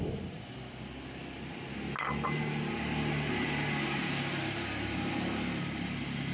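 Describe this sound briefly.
Crickets trilling steadily on one high pitch.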